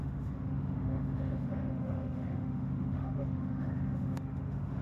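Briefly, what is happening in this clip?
A hot rod's engine idling steadily.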